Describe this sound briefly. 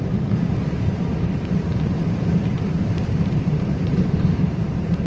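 Steady low rumble of a vehicle driving on the road, heard from inside its cabin.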